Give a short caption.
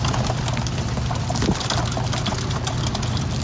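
A flock of feral rock pigeons feeding on scattered sunflower seeds: many short pecking clicks and wing flutters, with some cooing, over a steady low hum.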